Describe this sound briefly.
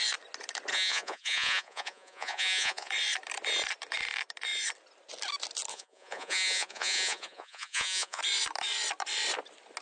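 Cordless drill driving wood screws into wooden boards, several screws in a row with short pauses between them.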